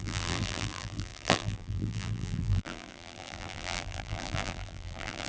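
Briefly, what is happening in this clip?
A nylon tent bag being unzipped and handled over a low rumble with a few sharp clicks.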